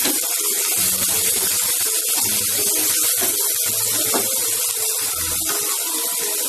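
Chopped onions sizzling steadily in hot oil in a kadhai as a wooden spatula stirs them, frying toward light golden.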